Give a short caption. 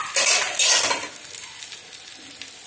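Aloo paratha frying in oil on a hot iron tawa.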